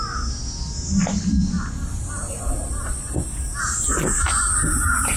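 Crows cawing repeatedly, with a steady high-pitched buzz in the background that grows louder about three and a half seconds in.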